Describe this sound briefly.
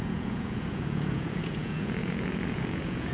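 Many motor scooters and motorcycles, with a few cars, riding over a railway level crossing: a steady mix of small engines running and tyres rolling.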